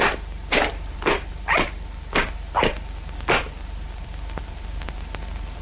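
Seven short, sharp hits in a quick, even series, about two a second, over a steady low hum of old film sound.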